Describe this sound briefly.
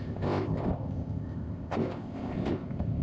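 Summer toboggan (alpine coaster) sled running on its metal track.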